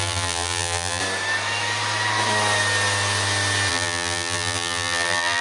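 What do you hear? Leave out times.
Corded Milwaukee random orbital palm sander running at its lowest speed setting, pressed onto a bamboo mat over wet wool to agitate it for felting. It gives a steady low hum with a higher whine that wavers slightly in pitch.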